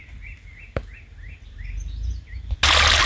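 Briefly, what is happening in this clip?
Water trickling over rocks in a small rocky pool.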